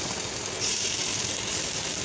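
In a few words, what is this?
frying food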